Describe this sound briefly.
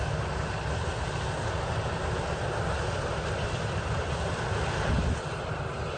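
New Holland combine harvester running under load while it picks up and threshes canola swaths.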